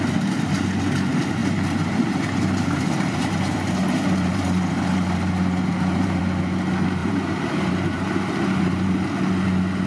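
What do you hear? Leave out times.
Kubota DC-70G Plus rice combine harvester at work cutting and threshing rice: its diesel engine keeps up a steady hum under a mechanical rattle.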